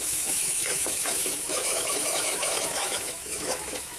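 A steel spoon stirring and scraping masala frying in oil in a metal kadhai, with frequent clicks of the spoon against the pan over a steady sizzle.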